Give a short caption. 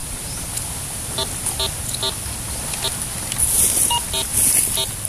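Metal detector sounding short, repeated beeps at one steady pitch as its search coil is swept over a dug hole, the signal of a metal target still in the soil. The beeps come in two runs.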